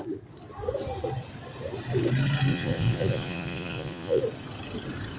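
Domestic pigeons cooing, short repeated coos every second or so. About two to three seconds in, a louder stretch of rushing hiss with a low hum rises over them.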